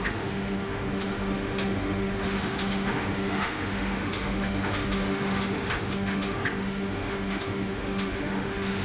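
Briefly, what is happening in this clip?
Automatic woven-bag packing machine running: a steady machine hum with irregular sharp clicks and knocks over it.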